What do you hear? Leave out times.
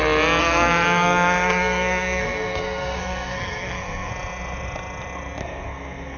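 Small .15-size nitro glow engine of a radio-controlled model airplane running at high throttle in flight, a high buzz that swells and fades as the plane makes three passes, its pitch dropping each time it goes by.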